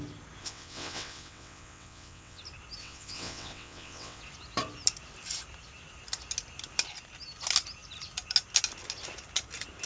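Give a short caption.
Camping gear being handled: scattered sharp clicks and clinks of metal and plastic parts.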